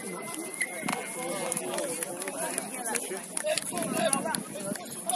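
Rugby players calling and shouting to each other across an open pitch, the words indistinct, with louder calls about four seconds in and again near the end.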